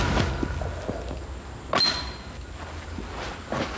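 A single paintball marker shot about two seconds in: one sharp crack with a short glassy clink as it hits a glass bottle target. A few fainter knocks follow near the end.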